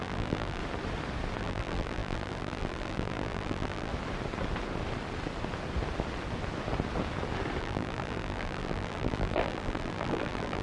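Steady hiss and crackle of an old film's optical soundtrack, with scattered faint clicks and one sharper click about nine and a half seconds in.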